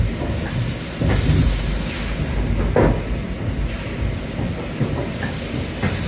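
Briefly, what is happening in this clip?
Restored 1861 West Point Foundry steam engine of a sugar cane mill running slowly.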